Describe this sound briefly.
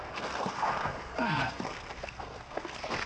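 Sea water splashing and surf washing close by, with wind on the microphone.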